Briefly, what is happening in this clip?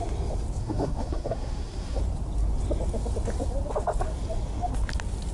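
A mixed flock of hens and cockerels clucking softly and murmuring among themselves.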